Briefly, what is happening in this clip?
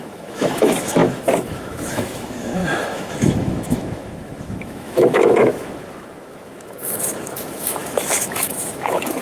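Knocks and thumps from a small metal jon boat's hull as it is handled and bumps along the bank.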